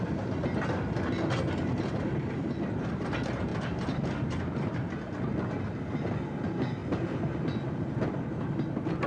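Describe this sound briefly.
Goods wagons of a steam-hauled freight train rolling past, wheels clattering over the rail joints with scattered knocks from the running gear.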